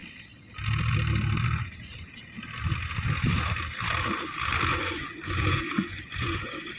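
Belarus 510 tractor with a front-end loader, its engine working at a distance as it drives up and tips a bucket of sand into a trolley. The sound swells and fades unevenly and is loudest near the end, as the load is tipped.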